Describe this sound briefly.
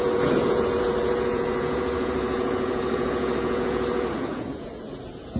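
Richpeace two-head CNC pattern sewing machine stitching leather.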